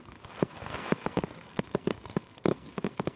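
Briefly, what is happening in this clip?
A rapid barrage of aerial firework shells bursting.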